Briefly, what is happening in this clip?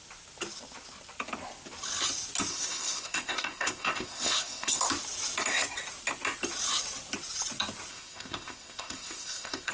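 Irregular metal clicks, scrapes and rattles of hand work at a Taig micro lathe's chuck and tailstock die, with no motor running.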